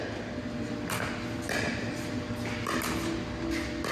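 Pickleball paddles striking a plastic pickleball during a rally: a series of sharp pops, about one a second, echoing in a large hall.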